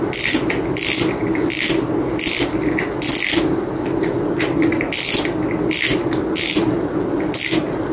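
Front drag knob of a Deukio DA2000S spinning reel being turned by hand, its clicker giving about a dozen short, sharp clicks at an uneven pace, roughly one every half second to a second.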